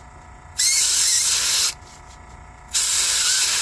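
Master Airbrush dual-action airbrush spraying paint in two short hissing bursts of about a second each, the first starting about a second in and the second about three seconds in.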